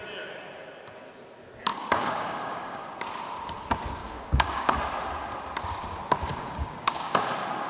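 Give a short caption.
Big rubber handball slapped by hand and smacking off the wall and hardwood floor in a one-wall handball rally, each sharp hit echoing in the gym. A couple of hits come early.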